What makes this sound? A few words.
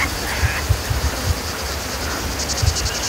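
insects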